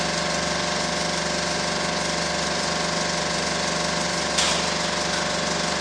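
35 mm cinema film projector running: a steady mechanical whir with a hum of several steady tones. A single sharp click about four and a half seconds in.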